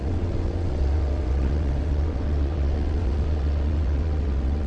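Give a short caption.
Heavy diesel engines of dump trucks and an asphalt paver running steadily with a strong low rumble.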